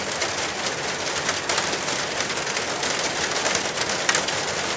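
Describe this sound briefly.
Debris flow in a glacial gully: a steady rush of muddy water and rock, with many small knocks of stones clattering along in it.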